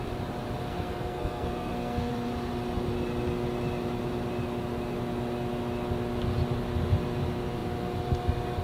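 Steady mechanical hum made of several steady tones over a low rumble, with a few short low thumps near the end.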